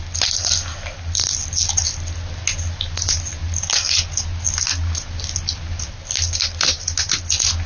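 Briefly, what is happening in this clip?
Silicone dice mold being flexed and peeled off cured resin dice.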